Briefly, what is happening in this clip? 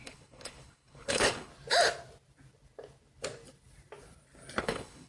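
Plastic toy figures and a plastic playset being handled, giving a few separate knocks and clatters.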